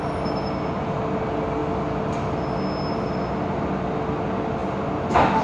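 Hong Kong MTR M-Train heard from inside the carriage while running through the tunnel: a steady rumble with a steady hum. A little before the end a sudden louder burst of noise comes in, and higher steady tones follow as the train nears a station.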